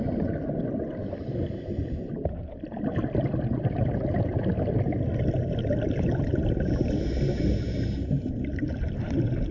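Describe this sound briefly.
Scuba diver breathing through a regulator, heard underwater.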